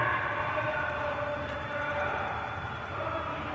Mitte, Berlin, Germany - nachbarn buhen baergida aus
von ca. 50 polizist/inn/en begleitet, werden ca. drei dutzend baergida demonstrant/inn/en von nachbar/inne/n ausgebuht. //neighbours booing at a few dozens of right-wing baergida-demonstrators.
26 September 2016, 21:13